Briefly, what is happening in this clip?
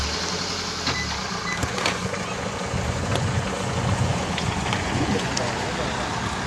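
Steady vehicle engine and road noise.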